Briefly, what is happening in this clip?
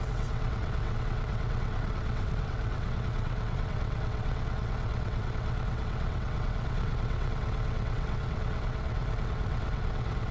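An engine idling steadily, a constant low drone, with a few faint ticks over it.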